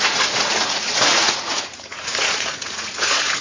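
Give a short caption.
Clear plastic zip-lock bags of diamond painting drills crinkling as they are picked up, shuffled and laid down by hand, in close rustles with short pauses between.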